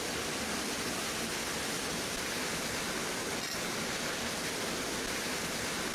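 Steady rushing of a small waterfall, with a single sharp click just under three and a half seconds in.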